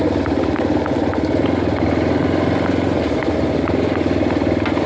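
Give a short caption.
Hero Xpulse 200 4V's single-cylinder engine running steadily at low trail speed, with frequent short clicks and knocks over it.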